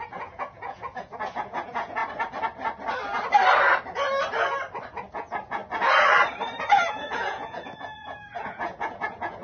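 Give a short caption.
Brahma chickens clucking rapidly, with a rooster crowing loudly a few times.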